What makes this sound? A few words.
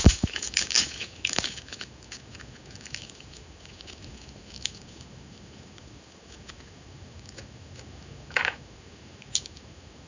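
slime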